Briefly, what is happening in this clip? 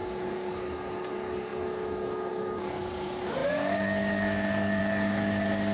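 Brushless DC motor driven by a 30 A ESC, running with a steady whine.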